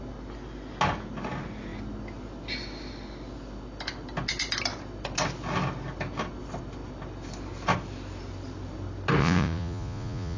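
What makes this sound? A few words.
cutlery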